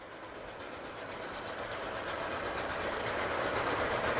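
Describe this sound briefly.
Reading & Northern 425, a 4-6-2 Pacific steam locomotive, approaching with its passenger train. The sound fades in and grows steadily louder.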